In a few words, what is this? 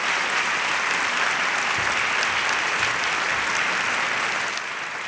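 audience applause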